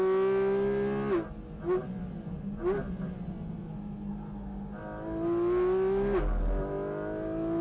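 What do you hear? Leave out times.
Porsche 718 Cayman GT4 RS's naturally aspirated 4.0-litre flat-six under hard acceleration, heard from inside the cabin. Its pitch climbs through each gear and drops sharply at quick PDK upshifts, several times over. Between the pulls come quieter lift-off stretches with short throttle blips on the downshifts.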